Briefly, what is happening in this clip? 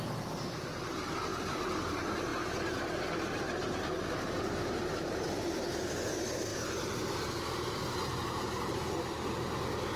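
John Deere 5310 tractor's three-cylinder diesel engine running steadily under load, driving a PTO maize thresher as it shells corn: a loud, continuous mechanical drone and hiss.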